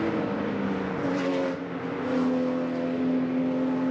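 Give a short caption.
Two Porsche 911 race cars' flat-six engines under hard acceleration as they pull away uphill.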